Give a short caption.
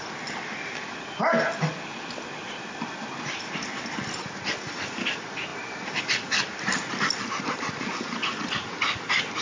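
Two dogs playing.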